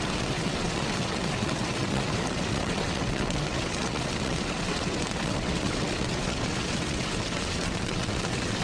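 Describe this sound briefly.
Heavy rain drumming steadily on a vehicle's roof and windshield.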